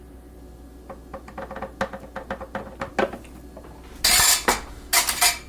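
Kitchen clatter of a plastic blender container knocking against a glass mason jar as the last of a smoothie is poured out: a run of light taps, then two louder knocks near the end.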